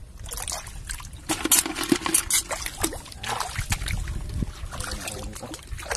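Shallow tidal water sloshing and trickling, with irregular splashes as a hand works in the water and feet wade through the shallows.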